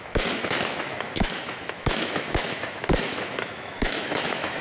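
Aerial firework shells bursting in quick succession: about nine sharp bangs in five seconds at uneven intervals, each trailing off in echo.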